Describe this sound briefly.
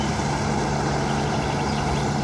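Lake aeration unit running: a steady mechanical hum at constant pitch that does not change throughout.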